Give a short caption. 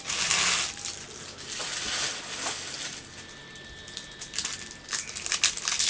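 Plastic wrappers of baseball card packs crinkling and tearing in irregular bursts as the packs are handled and ripped open, with a few short knocks as packs and cards are set down on the table.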